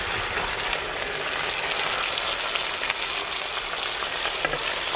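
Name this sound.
frying pan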